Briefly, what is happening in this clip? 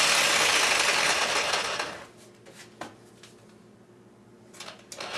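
Corded reciprocating saw cutting through a laminate (Formica) countertop and its wood base at the last corner of a sink cutout.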